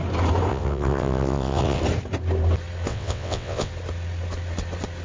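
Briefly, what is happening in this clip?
Caterpillar 246D skid steer's diesel engine running while its snow blade scrapes and crunches through slabs of refrozen ice.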